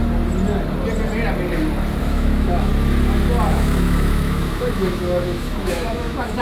Zhongzheng, Keelung - Old people
A group of old men sitting outside the community center chat Sony PCM D50 + Soundman OKM II